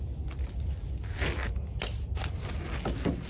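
Handling noise from a small plastic bottle of gun-bluing cleaner: a few sharp clicks and light rustling over a steady low rumble.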